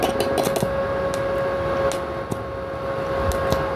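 Inverter stick welding machine set to 40 amps humming with a steady held tone. A stick electrode clicks sharply against the steel workpiece as the welder tries to strike an arc: a quick run of clicks at the start, then single clicks every half second to a second.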